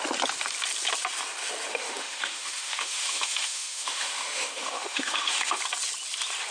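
Gloved hands mixing raw mutton with marinade, onions, chilies and herbs in a large steel pot: wet, crackly mixing with many small clicks and slaps, starting abruptly just after the start.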